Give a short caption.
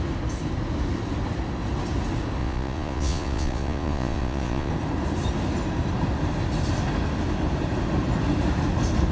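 Freight cars rolling steadily across a steel girder railway bridge: a continuous low rumble with scattered sharp clicks from the wheels.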